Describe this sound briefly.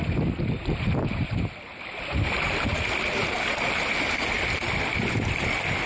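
Floodwater flowing down a flooded street, a steady rushing hiss.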